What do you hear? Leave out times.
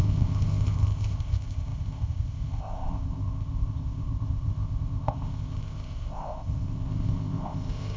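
IZh Jupiter 5 two-stroke twin motorcycle engine running steadily while riding.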